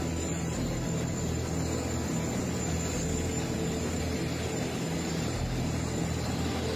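Airbus A380's four jet engines running at low power as it taxis, a steady, unchanging engine noise with a low hum.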